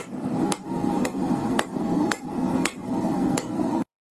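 Hand hammer striking a glowing quarter-inch round steel bar on an anvil, about two blows a second, each with a short metallic ring, drawing out a taper with half-on, half-off blows. The sound cuts off suddenly near the end.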